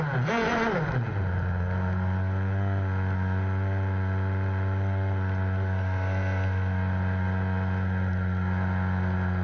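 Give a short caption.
70cc RCMAX two-stroke petrol engine of a Losi 5ive-T large-scale RC truck, heard close up from on board. It revs briefly.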